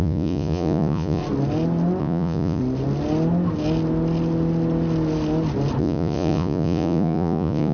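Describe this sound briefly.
Car engine heard from inside the cabin, its revs rising and falling again and again as the car is driven hard and drifted.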